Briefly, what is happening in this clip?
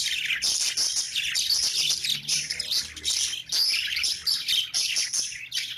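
Pet budgerigars chirping and singing: a dense, continuous chatter of many short, high overlapping chirps.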